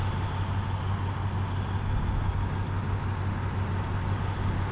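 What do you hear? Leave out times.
British Army MAN SV military trucks' diesel engines running steadily as a convoy drives along a gravel track.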